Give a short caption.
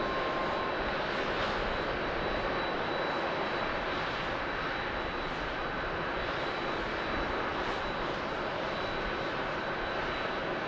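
Rolls-Royce Trent turbofans of a twin-engine widebody airliner rolling on the runway: a steady jet roar with a thin high whine over it.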